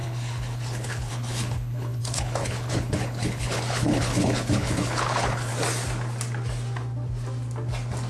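Cardboard shipping box being handled: flaps and panels scraping, rustling and knocking as they are opened and pulled apart, with the loudest knock about halfway through. A steady low hum runs underneath.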